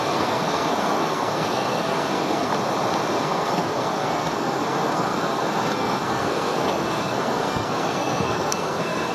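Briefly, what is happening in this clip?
Whitewater of a mountain river rapid rushing and churning: a steady, loud rushing noise.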